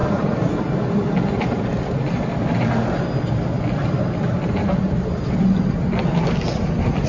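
Skateboard wheels rolling over a concrete floor: a steady rumble with a few faint clicks now and then.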